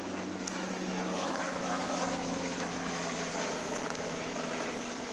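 An engine running steadily with a low, even drone over a rushing hiss; part of the drone drops away about four and a half seconds in.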